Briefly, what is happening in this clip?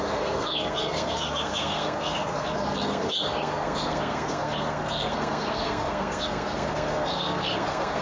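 Small finches chirping at a seed feeder.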